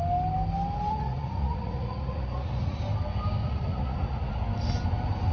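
Inside an Incheon Subway Line 2 car: the electric train's traction motors whine, rising steadily in pitch as the train accelerates out of the station, over a steady low rumble of the running gear. The whine fades into the rumble after about three and a half seconds.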